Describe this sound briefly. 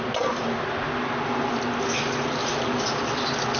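Water running from a tap into a stainless steel kitchen sink over a steady background hum.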